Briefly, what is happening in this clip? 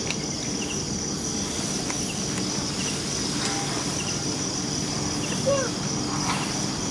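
Steady high-pitched chirring of insects.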